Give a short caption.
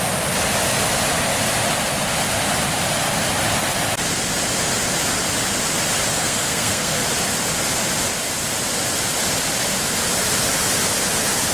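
The Maskinongé River's falls at Chutes Ste-Ursule: heavy white water pouring over rock ledges in a loud, steady rush.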